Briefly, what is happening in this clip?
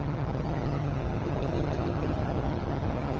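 City road traffic.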